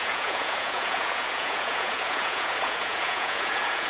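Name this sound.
stream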